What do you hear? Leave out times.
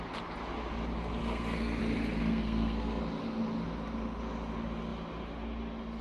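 Road traffic passing.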